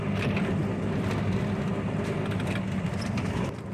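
Motor vehicle engine running steadily with road noise, heard from inside the open cabin while driving, with a few short rattles and knocks; the engine note drops back slightly near the end.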